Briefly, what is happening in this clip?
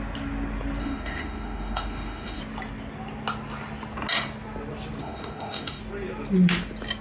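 Metal spoon and fork clinking and scraping against a ceramic plate during eating.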